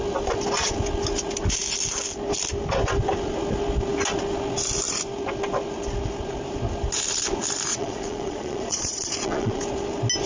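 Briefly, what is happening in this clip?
Irregular metallic clinks, taps and scrapes from steel pipe and stair parts being handled and fitted, many short sharp knocks at uneven intervals over a faint steady hum.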